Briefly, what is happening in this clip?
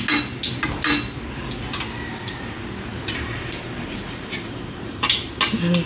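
Metal spatula clinking and scraping against a metal wok as Oreo pancakes shallow-fry in oil, over a faint frying sizzle.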